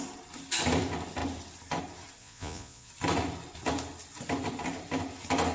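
A metal spatula scraping and knocking against a kadhai as potato masala is stirred, in short irregular strokes.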